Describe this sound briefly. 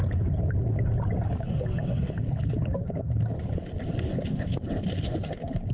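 Loud, churning underwater rumble of moving water with scattered clicks.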